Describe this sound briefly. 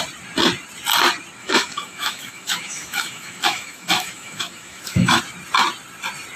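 A person biting into and chewing crunchy food close to the microphone.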